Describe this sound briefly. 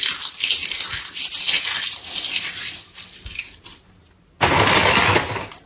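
Plastic spice packets rustling and crinkling in bursts, with short pauses, as they are handled and emptied over a pot.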